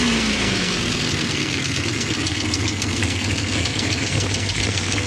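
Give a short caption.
1970 Opel GT's four-cylinder engine idling with a fast light clicking, which the owner hears at idle and says goes away at higher revs.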